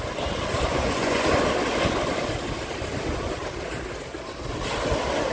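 Ocean surf breaking and washing up the beach, swelling louder about one and a half seconds in and again near the end, with wind rumbling on the microphone.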